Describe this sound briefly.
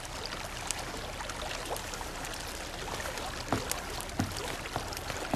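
Water running and trickling steadily, with scattered sharp drips and plinks. It is water flowing through bamboo pipes buried under the ground.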